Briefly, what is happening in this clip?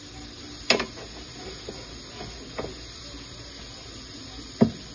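Breaded chicken tenders being laid one by one into a metal air fryer basket: irregular knocks and taps against the basket over a steady hiss.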